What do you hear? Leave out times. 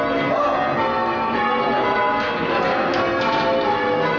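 Church bells rung full-circle by a band pulling ropes in change ringing, heard from the ringing chamber below the bells: a continuous, even stream of overlapping bell strokes in shifting order.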